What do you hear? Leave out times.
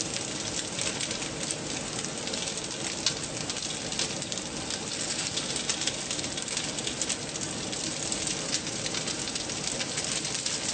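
Dumplings pan-frying in a nonstick frying pan, a steady crackling sizzle.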